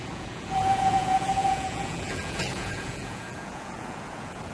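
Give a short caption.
A tram and road traffic at a busy intersection, with a horn sounding several short, steady toots.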